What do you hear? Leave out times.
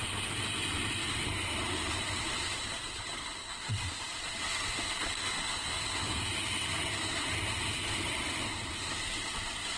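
Wind buffeting a GoPro microphone and water rushing past a windsurf board sailing fast over choppy sea, with scattered sharp knocks.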